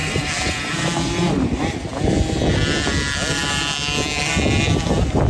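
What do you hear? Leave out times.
Several small dirt bike engines revving, each one's pitch rising, holding and dropping as the bikes accelerate and ease off.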